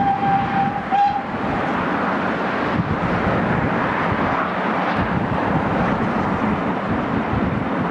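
Steam locomotive hauling a passenger train, its whistle held on one steady note until it stops about a second in, over a continuous rushing noise of the passing train and wind on the microphone.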